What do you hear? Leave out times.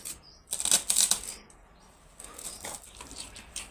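Close-miked eating by hand: fingers squishing and mixing rice and dal on a steel plate, with wet mouth and chewing sounds.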